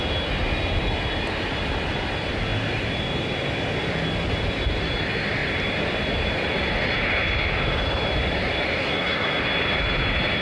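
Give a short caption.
McDonnell Douglas DC-10-10 taxiing on its three General Electric CF6-6 turbofans: a steady high whine over a jet rush, growing steadily louder as the jet comes closer.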